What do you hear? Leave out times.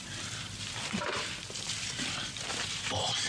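Soil being dug and a sack of earth being dragged in a cramped tunnel: a steady gritty scraping and rustling, with about four louder scrapes along the way.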